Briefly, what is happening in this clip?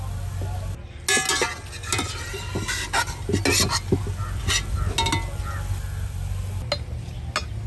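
Cooking utensils stirring and clinking against pots and bowls: a run of separate clinks and scrapes over a steady low hum.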